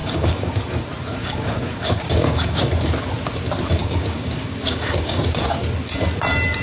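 Metal spatula scraping and tapping around a metal kadai, stirring and frying a thick masala paste that is almost fully roasted. Near the end a sharp metallic clink rings briefly.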